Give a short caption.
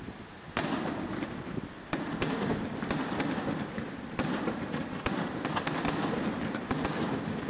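Aerial fireworks display: many sharp bangs and crackles in quick succession over a continuous low rumble of bursts.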